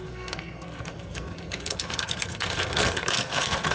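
Plastic bag of shredded cheese crinkling and rustling as it is handled, a quick run of sharp crackles that gets busier and louder in the second half.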